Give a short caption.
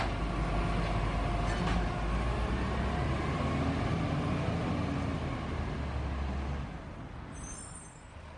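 Diesel garbage truck running.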